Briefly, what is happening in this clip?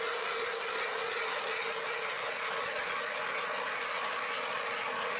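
Hand ice auger's blades cutting into thick river ice as the crank is turned, a steady scraping noise. The blades have only been touched up with a file and cut heavily.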